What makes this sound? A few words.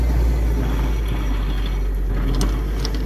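wheel loader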